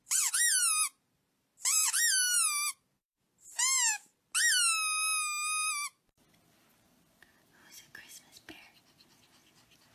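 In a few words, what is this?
squeak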